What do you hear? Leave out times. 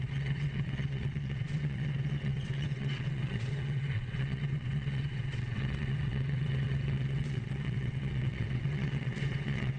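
Drift kart's small engine running steadily at an even pitch, heard close up from on board the moving kart.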